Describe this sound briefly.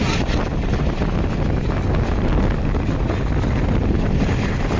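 A passenger train running at speed, heard from an open door or window of a moving coach: a steady low rumble with heavy wind rushing over the microphone.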